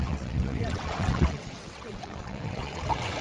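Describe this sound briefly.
Wind buffeting the microphone over small waves lapping at the edge of a pebble beach, an uneven steady rush with low rumbling gusts.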